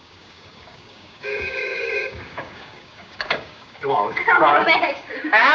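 An electric bell or buzzer rings once, a steady tone lasting under a second, about a second in. A couple of clicks follow, then voices rise near the end.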